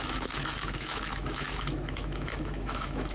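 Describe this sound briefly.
Shiny plastic snack wrapper crinkling as hands hold the pack open and pull out puffed corn-and-rice cakes.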